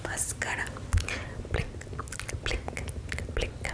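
A series of about ten sharp, irregular clicks and taps very close to the microphone, ASMR trigger sounds.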